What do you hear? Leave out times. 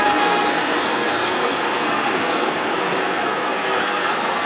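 MARC commuter train's bilevel passenger cars passing at speed: a steady rush and rumble of steel wheels on rail.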